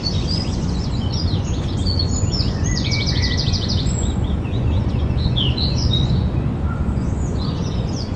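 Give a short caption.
Woodland songbirds singing in short, repeated phrases and trills, with a few phrases coming close together now and then, over a steady low background noise.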